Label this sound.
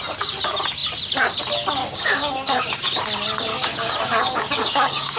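chickens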